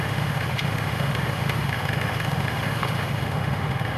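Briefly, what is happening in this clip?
Compact tractor engine idling steadily, with a few sharp knocks scattered through it as sawn boards are handled and stacked.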